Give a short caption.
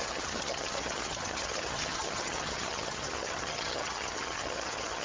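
A steady, even rain-like hiss of outdoor ambience.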